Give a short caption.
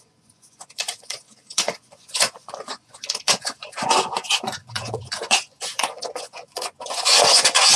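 Cardboard trading-card boxes being handled and folded open by hand.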